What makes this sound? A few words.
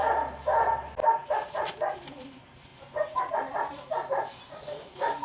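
dog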